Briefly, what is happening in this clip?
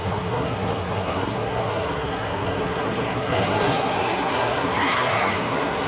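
The steady rush of the San Juan River running fast over rocks.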